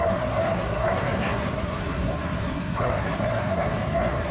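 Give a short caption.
Belgian Malinois barking in repeated runs of calls with short pauses between them.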